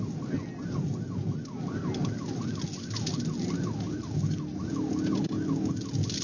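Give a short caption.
Police cruiser's siren sounding in a fast, repeating up-and-down yelp during a high-speed pursuit. It is heard from inside the car over steady engine and road noise.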